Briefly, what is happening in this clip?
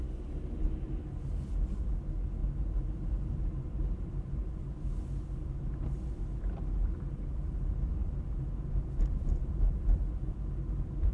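Car on the move: a steady low rumble of engine and tyre noise.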